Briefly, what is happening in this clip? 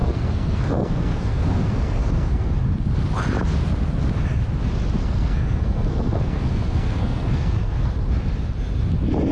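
Wind buffeting the microphone of a skier's camera during a fast powder descent, with skis hissing through the snow.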